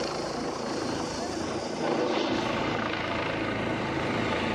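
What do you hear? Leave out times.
Trauma helicopter, an Airbus EC135, flying low overhead as it comes in to land.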